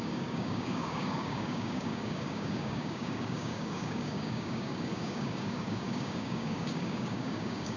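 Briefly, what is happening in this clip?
Steady low rumble inside the passenger car of an N700 series Shinkansen running on the line. A single sharp knock.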